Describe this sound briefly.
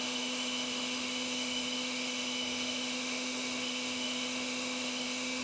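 Countertop blender motor running, blending chunks of avocado and pistachios in coconut water into a smoothie.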